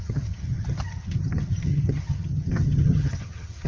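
Footsteps through dry reeds, the dry stalks rustling and snapping, with low buffeting rumbles on the microphone that swell loudest about three seconds in.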